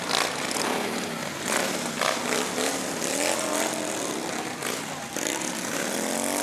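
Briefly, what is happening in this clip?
Cruiser motorcycles with V-twin engines running at a slow parade pace, over crowd noise from a stadium stand. Many sharp claps and a few shouts stand out.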